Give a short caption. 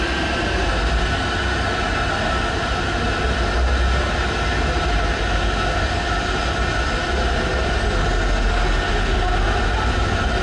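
Steady mechanical hum and hiss with a thin, steady high whine over it, unchanging throughout.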